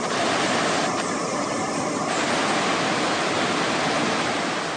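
Fast-flowing river running over rapids and rocks: a steady rush of water.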